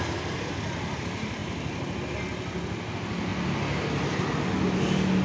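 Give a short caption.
Motor scooter engine running amid street traffic.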